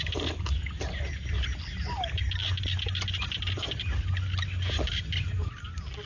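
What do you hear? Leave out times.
Rural outdoor chorus of insects and frogs, rising and falling in swells, with a few short chirps. Close eating sounds sit over it: chopsticks clicking on bowls and slurping.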